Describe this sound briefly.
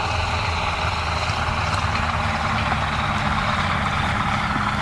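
EuroFox K2 light aircraft's engine throttled back near idle as it lands and rolls out on a grass strip: a steady low hum.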